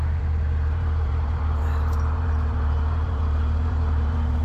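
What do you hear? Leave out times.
Rollback tow truck's engine running at idle with the PTO engaged, giving a steady low rumble.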